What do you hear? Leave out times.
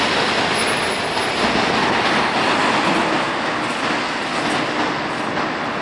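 Steady noise of city traffic on a wet street, with a large coach's diesel engine running close by.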